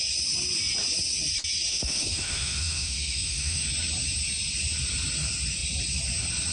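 Forest insects keep up a steady, high buzzing chorus. The loudest part of the buzz cuts off about two seconds in, leaving a thinner, higher drone.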